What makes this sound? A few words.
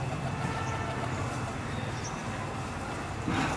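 background hum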